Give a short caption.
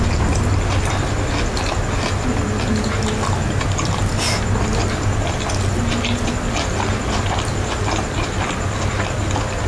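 Close-miked eating.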